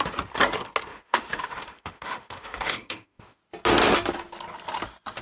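Clicks, knocks and clatter of plastic and sheet-metal VCR parts being handled as a metal cover is lifted off the chassis. About three and a half seconds in there is a longer, louder scraping rub as the unit is moved.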